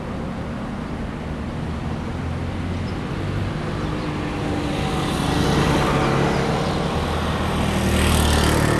Next to the railway, Traffic sound, The train runs through
Zoom H2n MS+XY
Changhua County, Taiwan, 15 February 2017